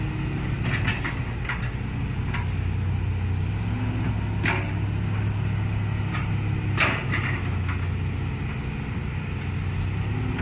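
Diesel engine of a Kobelco SK200 hydraulic excavator running steadily as it digs soil and loads a dump truck. Several sharp knocks break in, the loudest about four and a half and six and a half seconds in.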